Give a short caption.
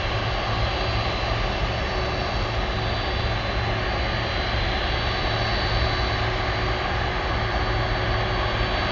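Boeing 747-400 freighter taxiing on its four turbofan engines at low power: a steady jet engine rumble with a thin high whine over it.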